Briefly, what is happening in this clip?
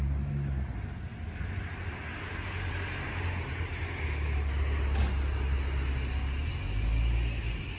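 Shin-Keisei 8800-series electric train starting off and pulling away, with a low rumble from the wheels and running gear and a whine from its traction motors.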